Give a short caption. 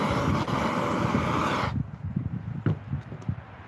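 Handheld propane torch on a green cylinder.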